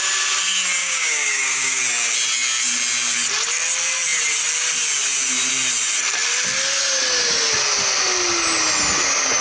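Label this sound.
angle grinder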